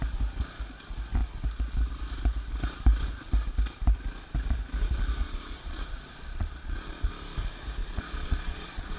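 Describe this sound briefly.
Yamaha WR250R's 250 cc single-cylinder four-stroke engine running as the dirt bike rides a bumpy wooded trail, mixed with heavy low knocking and buffeting on the microphone.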